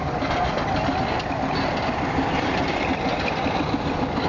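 Steam traction engine running, with a steady rapid mechanical beat.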